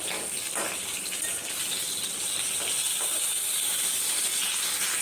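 Rohu fish steaks sizzling as they shallow-fry in hot oil in a karahi, with a metal spatula scraping and tapping the pan as the pieces are turned and lifted. The sizzle grows louder about three seconds in and cuts off abruptly near the end.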